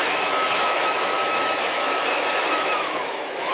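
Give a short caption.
A small motor-driven fan or blower running steadily.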